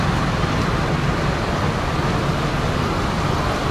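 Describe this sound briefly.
Steady outdoor background rumble and hiss, like distant traffic.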